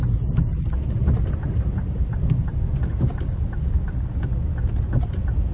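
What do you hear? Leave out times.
Steady low rumble of a car driving through a flooded street, heard inside the cabin, with raindrops ticking sharply and irregularly on the car body and glass.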